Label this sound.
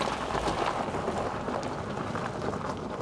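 car tyres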